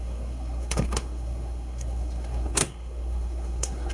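A few sharp mechanical clicks from the Harman Kardon hk300XM cassette deck's tape mechanism as it is worked: a quick double click about a second in, a louder single click near three seconds and a faint one after it. The speaker takes these for the play solenoid working again. A steady low hum sits under them.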